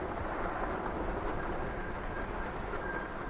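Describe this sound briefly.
Riding noise of a Super73 electric bike rolling down a dirt trail: wind buffeting the microphone and knobby tyres on dirt and gravel.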